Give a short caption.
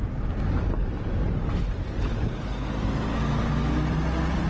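Engine and road noise heard from inside a moving vehicle.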